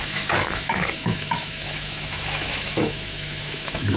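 Food sizzling in hot oil in a frying pan, stirred with a utensil that scrapes and knocks against the pan a few times, most often in the first second and a half.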